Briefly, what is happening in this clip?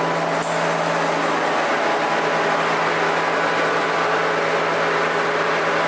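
Steady rushing of air from a running automotive paint booth's ventilation fan, drawn through the filter panels of the booth door, over a constant low hum.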